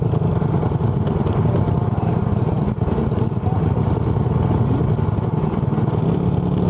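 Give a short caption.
Racing kart engines idling, a steady drone.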